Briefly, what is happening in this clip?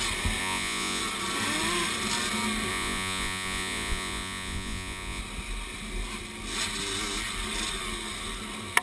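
Dirt bike engine running under way, its pitch rising and falling as the throttle is worked along a rough trail.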